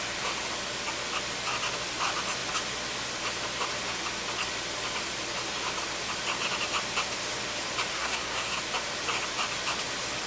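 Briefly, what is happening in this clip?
Cotton swab rubbing and blending graphite on drawing paper: faint, scratchy brushing in short, irregular strokes.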